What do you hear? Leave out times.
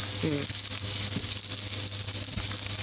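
Chopped garlic sizzling and crackling in hot oil in a wok, stirred with a spatula.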